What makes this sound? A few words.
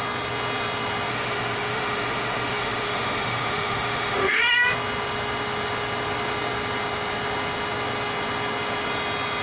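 cat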